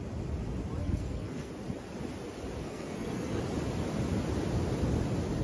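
Sea surf surging and breaking against the concrete tetrapods of a breakwater, with wind rumbling on the microphone. The wash swells louder in the second half.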